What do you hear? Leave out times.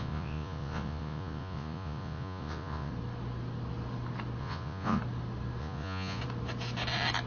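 Plastic Single-8 film cartridge handled and rubbed against the camera's film chamber.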